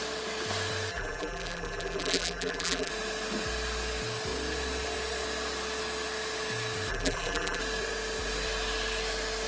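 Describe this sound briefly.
Vacuum cleaner running steadily with a constant motor whine and rushing air, its hose nozzle sucking dust out of a van's blower motor housing, with occasional faint knocks and scrapes of the nozzle against the housing.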